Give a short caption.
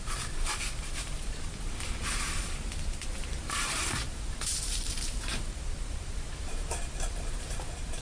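Sawtail surgeonfish skin being worked away from the flesh by hand for taxidermy: faint irregular tearing and scraping.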